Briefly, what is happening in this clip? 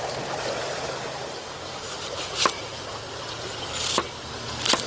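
Pork belly sizzling in hot oil in a pan.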